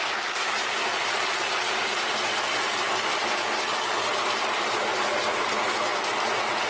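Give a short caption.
Steady sizzling of vegetables frying in olive oil in a hot cast-iron pot.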